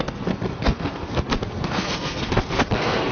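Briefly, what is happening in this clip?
Wind buffeting the microphone of a phone in a vehicle moving at highway speed, in irregular rapid gusts over a steady low rumble of the ride.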